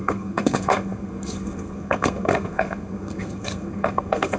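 Clicks and taps of rigid plastic card top loaders knocking against one another as sleeved trading cards are flipped through a stack, coming in small quick clusters.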